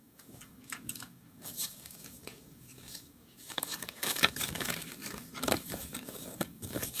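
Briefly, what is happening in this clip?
Paper cassette J-card insert rustling and crinkling as it is taken from its plastic case and unfolded, with light clicks of handling.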